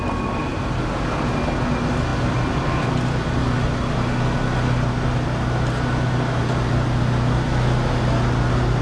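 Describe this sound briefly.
Heavy-haul truck slowly pulling a long multi-axle trailer rig: a steady low diesel-engine drone over tyre and road noise.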